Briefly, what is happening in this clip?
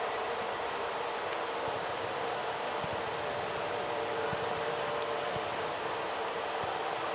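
Echoing ambience of an indoor football hall during a youth match: a steady hum under scattered distant shouts of children and adults on the pitch, with a few brief louder moments.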